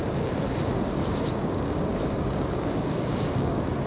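Steady rushing noise of a river's current flowing around a wading angler.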